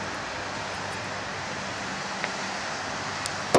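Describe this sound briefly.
Distant jet engine noise from a Boeing 737-700's CFM56 engines as it rolls out along the runway after landing.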